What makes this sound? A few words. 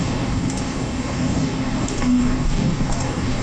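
computer mouse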